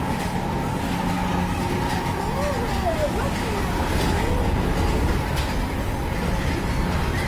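Steady rumble and hum of a PeopleMover ride train gliding along its track, with faint voices in the background.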